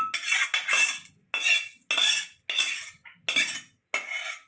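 Metal scraping on a stainless steel pan as fried okra is scraped out onto a steel plate: a run of short, sharp metal-on-metal scrapes, about two a second, stopping shortly before the end.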